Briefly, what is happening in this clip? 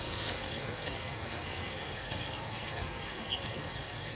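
Steady, high-pitched chorus of insects, crickets by their sound.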